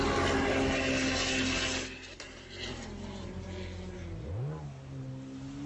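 Jet ski engine running hard, loud for about two seconds, then easing off. A little past four seconds it revs up again and holds a steady note.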